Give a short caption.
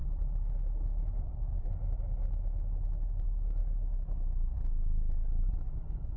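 Driving noise inside a car picked up by a dashcam: a steady low rumble of engine and road.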